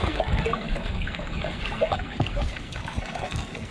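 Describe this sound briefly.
Creek water flowing and babbling, with many small gurgles over a steady rush.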